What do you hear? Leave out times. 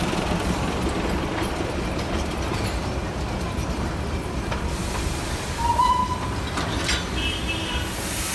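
Darjeeling Himalayan Railway toy train locomotive sounding its whistle.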